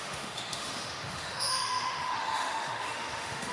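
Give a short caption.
Indoor volleyball rally in a large hardwood-floored gym.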